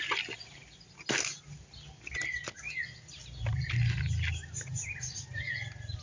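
A sharp knock of black plastic plant pots being handled, about a second in, then a hand scooping and scattering potting soil into a pot. Small birds chirp throughout.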